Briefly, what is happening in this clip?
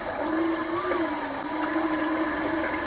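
Underwater sound of a pool during play: a continuous hum that wavers slightly in pitch.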